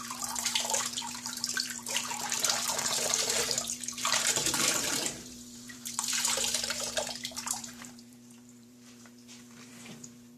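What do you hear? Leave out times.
Water streaming and splashing into a stainless steel sink as a rolled-up mesh bag of wet alpaca fleece is squeezed out by hand.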